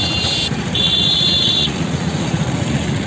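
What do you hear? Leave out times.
Steady low rumble of a nearby vehicle engine running.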